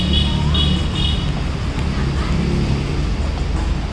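Road traffic, with vehicle engines running in a steady low hum. Three short, high beeps sound in quick succession in the first second and a half.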